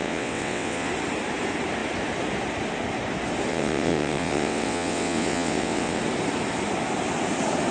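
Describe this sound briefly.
Ocean surf washing onto a sandy beach, a steady rush that swells and eases.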